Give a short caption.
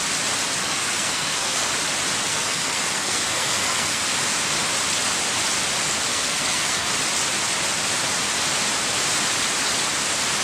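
Steady, even rushing noise of falling water, like heavy rain or a waterfall, unchanging throughout.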